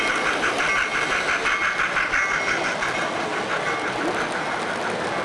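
Model steam locomotive running past close by, with a fast rhythmic beat of about four to five pulses a second that fades out about four seconds in as its passenger cars roll by.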